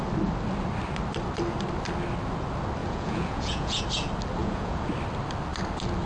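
Northern flicker pecking at a suet cake in a wire-cage feeder: sharp taps, a quick run of them about a second in and two more near the end, with a brief scratchy sound about three and a half seconds in, over a steady background hiss.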